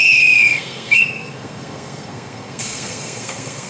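Two blasts on a conductor's hand whistle, a long one that falls slightly in pitch and then a short one: the signal given before the train's doors close and it departs. A soft hiss follows a little later.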